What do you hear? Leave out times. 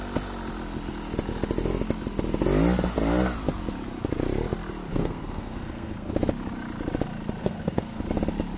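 Trials motorcycle engine running at low revs with repeated throttle blips, its pitch rising and falling several times.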